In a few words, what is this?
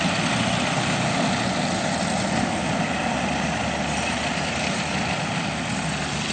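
skid steer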